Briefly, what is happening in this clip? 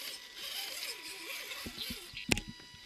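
Electric motor and geared drivetrain of a radio-controlled scale rock crawler whining in stop-start bursts as it crawls through shallow water and over rocks, with sharp clicks and knocks of tyres and chassis on stone.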